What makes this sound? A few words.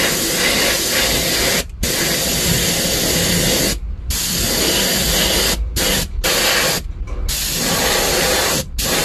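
airbrush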